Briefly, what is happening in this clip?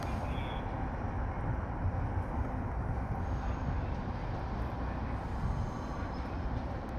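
Taiwan Railways DRC1000 diesel railcar (two-car set) departing at low speed: steady diesel engine running with the rumble of wheels on rail, easing slightly as it moves on.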